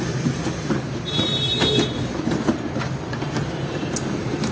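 Light clicks and scrapes of plastic as the float valve's nut is unscrewed by hand from a plastic toilet flush tank, with a brief high squeak about a second in, over a steady low hum.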